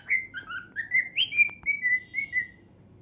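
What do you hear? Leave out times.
Cockatiel singing: whistled phrases that rise and fall in pitch, broken up by bursts of quick chirps.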